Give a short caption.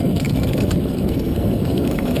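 Mountain bike riding fast down a dirt trail: a steady low rumble of wind buffeting the microphone and tyres on dirt, with scattered clicks and rattles from the bike over rough ground.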